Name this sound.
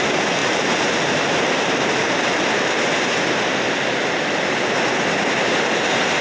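ocean waves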